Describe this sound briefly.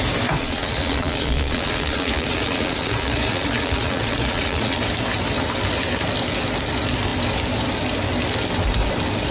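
Butter and a porterhouse steak sizzling in a frying pan, a steady spattering fry.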